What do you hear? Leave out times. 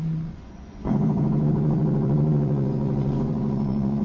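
Straight-piped diesel of a Kenworth semi truck with its Jake (engine) brake on as the truck slows.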